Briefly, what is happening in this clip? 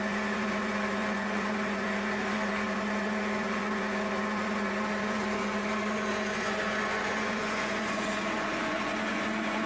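Steyr 8130 Turbo tractor's diesel engine running and driving the yarder's winch drums as they reel in wire rope: a steady mechanical whine over the engine.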